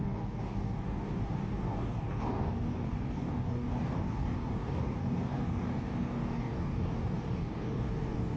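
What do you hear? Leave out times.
Heavy diesel engine of a truck crane running steadily as it hoists a shipping container.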